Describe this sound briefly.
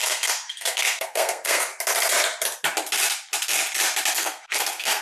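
Resin 3D-print supports being snapped and broken off a printed part by hand.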